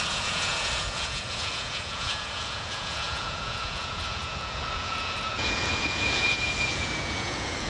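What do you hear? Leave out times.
Jet airliners passing close by low over the runway, one after another: a four-engine jet airliner.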